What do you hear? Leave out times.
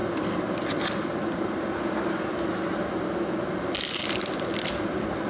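Plastic instant-noodle packets crinkling and rustling as they are handled.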